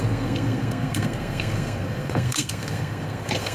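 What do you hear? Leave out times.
Motorboat engine running steadily at low speed during a docking approach.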